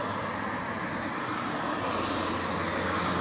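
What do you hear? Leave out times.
Steady engine and road noise of a motor vehicle travelling on a highway.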